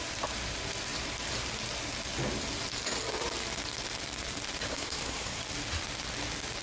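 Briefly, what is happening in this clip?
Steak and butter sizzling on a hot iron serving plate: a steady hiss with frequent small pops.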